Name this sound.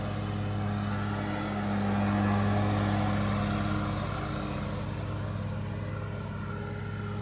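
lawn mower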